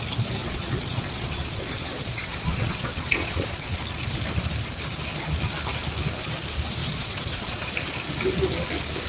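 Heavy rain falling steadily on a flooded, muddy yard: an even hiss of rain on standing water. One brief knock about three seconds in.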